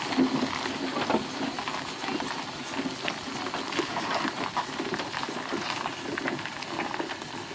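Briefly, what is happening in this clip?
Steam traction engine working: a steady hiss of steam with the clatter and strokes of its engine.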